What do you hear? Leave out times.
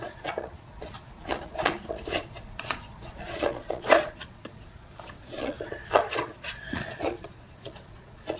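Foam Nerf darts being pushed one at a time into a plastic 12-dart clip: irregular small plastic clicks and rubbing, a few louder knocks among them.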